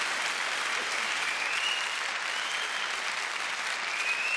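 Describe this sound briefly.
Theatre audience applauding.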